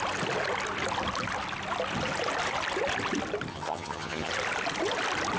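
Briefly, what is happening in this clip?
Running water trickling and splashing.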